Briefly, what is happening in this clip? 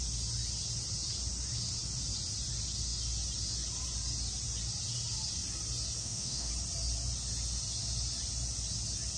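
Steady high-pitched chorus of summer insects, unbroken throughout.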